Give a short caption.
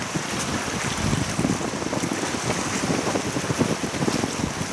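Gusty wind buffeting the microphone, with an uneven rushing noise that rises and falls.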